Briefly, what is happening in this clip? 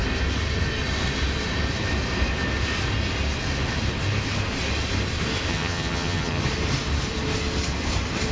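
Cars of a Union Pacific manifest freight train rolling past: a loud, steady rumble of steel wheels on rail.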